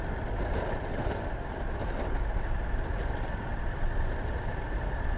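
Motorcycle riding at a steady speed on a dirt road: a steady engine drone mixed with wind and tyre noise.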